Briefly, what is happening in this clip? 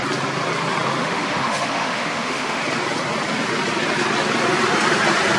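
Steady outdoor background noise, an even rumble and hiss with no distinct calls or knocks standing out.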